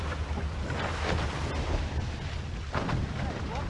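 Wind buffeting the microphone on a sailing catamaran, over a steady rush of water past the hulls, with two louder rushes about a second in and at three seconds.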